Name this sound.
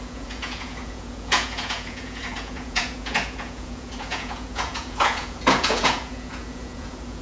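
taps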